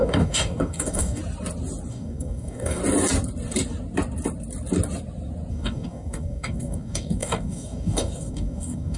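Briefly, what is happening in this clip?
Thin wood wall paneling being pried and broken off by hand.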